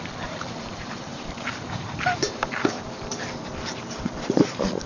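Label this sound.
puppy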